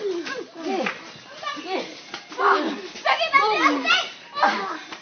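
Several children's voices shouting and calling out excitedly, one after another, during rough play-fighting.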